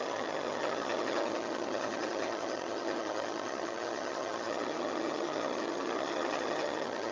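Bernina sewing machine running steadily, stitching an open zigzag to overcast the raw edges of a fabric seam.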